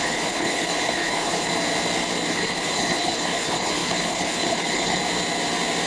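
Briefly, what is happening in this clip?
Electric stand mixer with twin beaters running in cake batter.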